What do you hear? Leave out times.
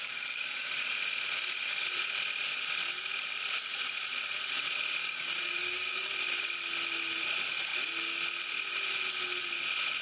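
Optimum BF20L CNC milling machine cutting aluminium with a small end mill: a steady high spindle whine over a continuous cutting hiss, with lower tones that glide up and down as the axes move and change speed.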